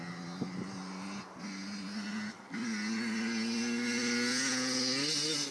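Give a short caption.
Motocross bike engine running at a distance, its note steady and slowly growing louder.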